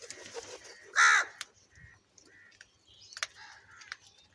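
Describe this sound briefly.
House crows cawing while they feed: four loud, harsh single caws spaced well apart, with softer calls and scattered short clicks in between.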